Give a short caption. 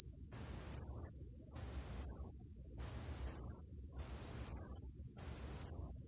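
담색방울벌레, a small Korean bell cricket, singing at 28 °C.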